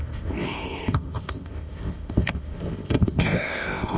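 Handling noise of a largemouth bass and gear on a small boat's deck: knocks, rustles and two brief squeaks, about half a second in and again near the end, over a steady low rumble.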